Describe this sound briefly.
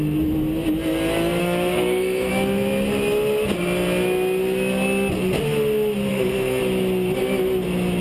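Race car engine heard from inside the cockpit, running hard on track.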